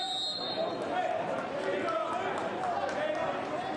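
A short, high whistle blast at the very start, typical of a referee's whistle stopping the action in a wrestling bout, over spectators' voices calling out in a gymnasium.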